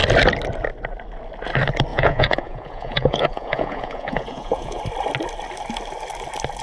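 Sea water heard with the microphone underwater: a muffled, dull wash with many short clicks and crackles scattered through it, after a loud splash right at the start as the camera goes under.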